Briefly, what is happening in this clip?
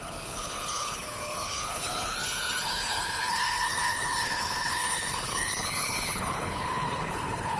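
Ducati V21L electric MotoE racing motorcycle at speed, heard onboard.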